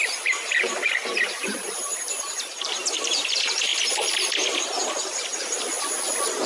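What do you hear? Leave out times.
Rural outdoor ambience of birds calling in quick chattering runs and insects.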